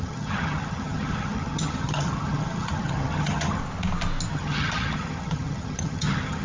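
Irregular clicks and taps from a computer keyboard and mouse, scattered unevenly, sometimes several in quick succession, some with a dull knock.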